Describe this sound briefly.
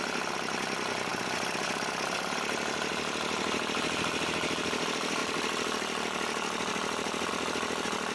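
Echo PB-265LN leaf blower's small two-stroke engine running, which the owner feels is lacking power.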